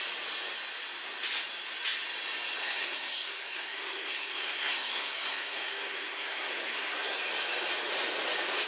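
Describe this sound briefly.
Freight cars of a long mixed manifest train rolling past close by.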